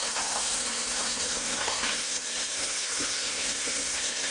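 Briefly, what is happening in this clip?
Kitchen faucet running into a stainless steel sink as hands are rinsed under the stream.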